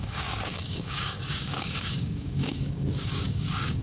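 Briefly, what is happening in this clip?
Dyed compressed baking soda chunks being crushed and crumbled by hand: soft powdery crunches and gritty crackling.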